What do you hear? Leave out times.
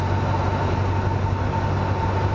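Cessna 172N's engine and propeller droning steadily at reduced power on final approach, heard inside the cockpit. A thin steady high whine sits over the hum.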